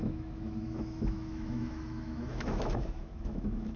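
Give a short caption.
Scania timber truck's diesel engine running steadily.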